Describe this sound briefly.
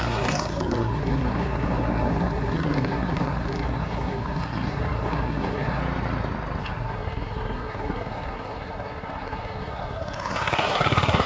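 Predator 212 single-cylinder four-stroke engine on a long-tail mud motor running steadily at speed, pushing a heavily loaded small boat.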